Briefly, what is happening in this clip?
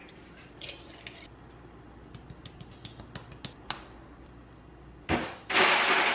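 Kitchen handling sounds from making a protein shake: sharp knocks and clicks of plastic blender cups, lids and scoops, and loud noisy stretches of pouring.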